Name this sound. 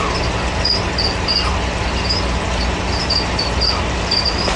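chirps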